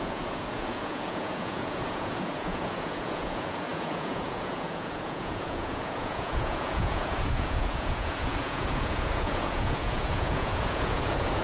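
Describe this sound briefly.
Waterfall pouring off a rock cliff into the sea, a steady rush of falling water.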